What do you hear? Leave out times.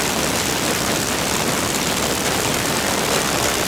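Tiger Moth biplane's de Havilland Gipsy Major four-cylinder engine and propeller running steadily, heard from the open cockpit with wind rushing past.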